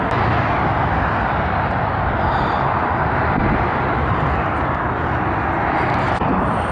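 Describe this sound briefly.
Distant jet airliner flying over, a steady rumble that slowly grows louder.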